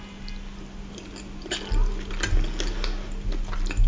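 Close-miked chewing of a mouthful of soft potato and corned beef: wet mouth sounds, with a few light clicks of cutlery on a plate. Quiet at first, the sounds pick up about two seconds in.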